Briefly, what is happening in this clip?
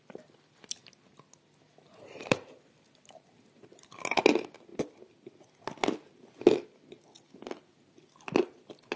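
Close-miked biting and chewing of edible Ural clay.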